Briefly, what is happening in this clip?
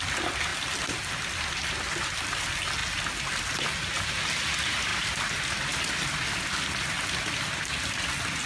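Steady rain falling, an even hiss.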